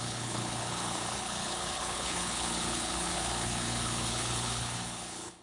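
Refrigeration rack of semi-hermetic compressors running: a loud, steady mechanical hum with hiss. It drops away suddenly near the end.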